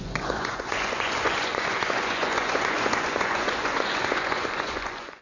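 Applause, with many separate hand claps, starting just after the piano's last chord fades and cutting off abruptly near the end.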